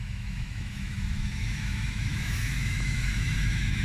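A steady vehicle rumble growing gradually louder, as of a motor vehicle approaching.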